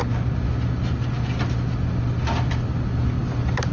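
A few faint clicks and a short rustle as gloved hands handle plastic items in a catheterization kit, picking up plastic forceps, over a steady low hum.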